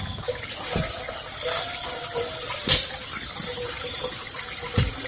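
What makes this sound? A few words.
thuds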